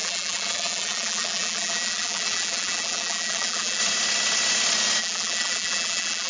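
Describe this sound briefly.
American Beauty cam-pattern sewing machine running at speed, sewing a decorative stitch.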